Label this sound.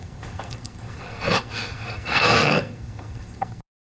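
door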